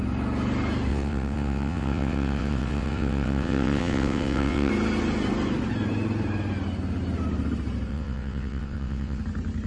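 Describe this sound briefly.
ATV engine running while riding, revving up and falling back several times.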